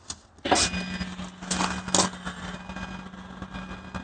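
Electric motor of a Range Rover Sport's power fold-out tow bar running as the tow bar swings down from under the rear bumper: a click, then a steady low hum from about a second in.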